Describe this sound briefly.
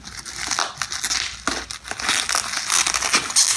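Plastic bubble wrap around a parcel crinkling and rustling as it is handled and unwrapped by hand: an uneven stream of sharp crackles with a couple of short pauses.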